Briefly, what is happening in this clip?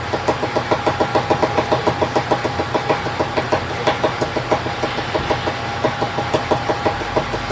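Ballpoint pen stippling.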